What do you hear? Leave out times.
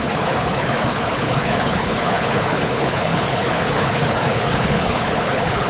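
Mountain stream water running over rocks, a steady, even rushing.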